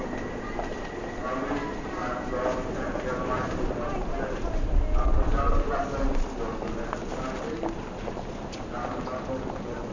Travelling on London Underground train from Pimlico to Vauxhall Station